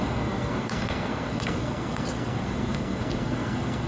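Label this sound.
cutlery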